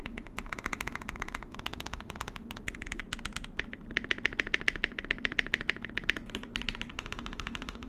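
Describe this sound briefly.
Fast typing on a custom 60% mechanical keyboard: an acrylic Tofu60 case, a polycarbonate plate, and lubed and filmed Everglide Aqua King linear switches. It comes as runs of quick keystrokes with short pauses.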